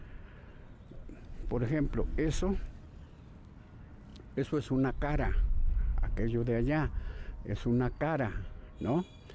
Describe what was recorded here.
Cholula, Couvent de l'Archange Gabriel, En déambulant dans le jardin, rencontre impromptue avec Isaac.